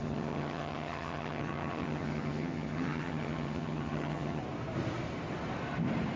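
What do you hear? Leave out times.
Industrial conveyor dishwashing machine running: a steady, loud rush of water jets spraying inside the wash tunnel, with machine rumble and an occasional clunk.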